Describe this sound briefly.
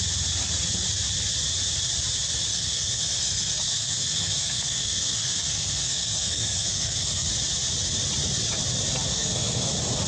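Steady, high-pitched insect chorus that runs unbroken, with a low hum beneath it.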